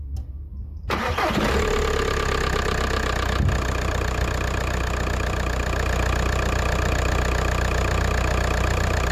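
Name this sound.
pressure washer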